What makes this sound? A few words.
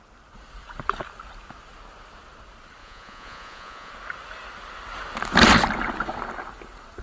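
sea waves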